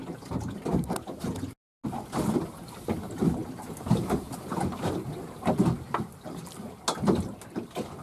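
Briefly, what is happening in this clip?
Choppy water slapping unevenly against a small boat's hull, with wind gusting on the microphone.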